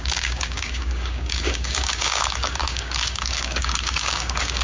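Packaging crinkling and rustling in irregular crackles as an open subscription box is unpacked and a plush toy is handled over it.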